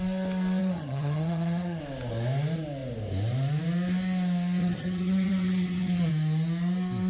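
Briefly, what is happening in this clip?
Chainsaw running at high revs, its pitch dipping and climbing back again and again as it cuts into fallen branches.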